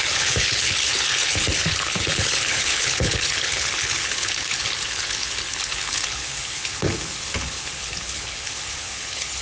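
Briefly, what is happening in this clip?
Diced potatoes sizzling in hot oil in a frying pan, stirred with a wooden spatula that knocks against the pan now and then.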